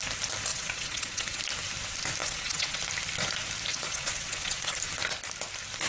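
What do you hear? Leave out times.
A steady crackling hiss dotted with many sharp pops and clicks, like food frying.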